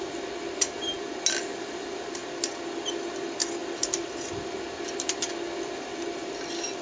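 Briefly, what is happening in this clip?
Hand hammer striking the red-hot end of a forged railroad-spike bracket held in a steel bench vise.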